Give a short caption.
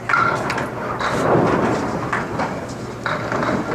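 Candlepin bowling hall ambience: background chatter from players and spectators, with several sharp knocks scattered through it.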